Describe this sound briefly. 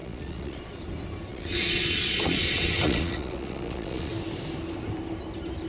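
Duewag-built DB Class 628 diesel railcar running in slowly.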